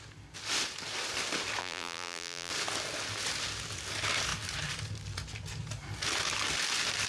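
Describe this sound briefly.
Crumpled paper and plastic packaging crinkling and crushing as it is stuffed by hand into a wood stove's firebox.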